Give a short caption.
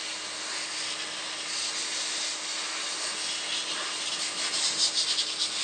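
Pet grooming blower running steadily, blowing air onto a cat's fur: a constant rush of air with a steady hum.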